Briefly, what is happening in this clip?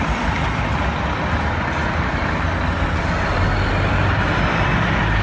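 City street traffic noise: a steady rumble of motor vehicles.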